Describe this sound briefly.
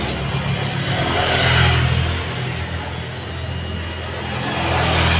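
Cordless hair clipper buzzing steadily as it cuts a fade up the side of the head.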